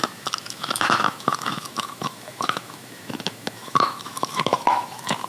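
Close-miked crunching as a person bites into and chews a hard, crumbly white block, with loud crunches about half a second in, near the middle, and twice toward the end, and softer chewing between.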